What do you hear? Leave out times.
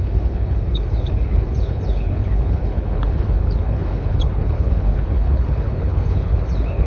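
Small birds giving short, high, falling chirps scattered throughout, over a steady low outdoor rumble.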